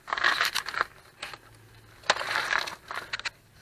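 Gravel crunching and scraping in two short bursts, with a few light clicks, as someone shifts position on a gravel surface.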